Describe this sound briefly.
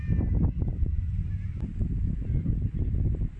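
Birds calling in short rising and falling cries over a loud, steady low rumble of outdoor noise.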